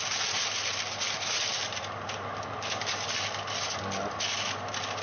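Baking paper rustling and scraping as it is smoothed flat over an oven's wire rack with an oven mitt: a continuous rough rustle for about two seconds, then shorter bursts of crinkling. A steady low hum runs under it from the running oven.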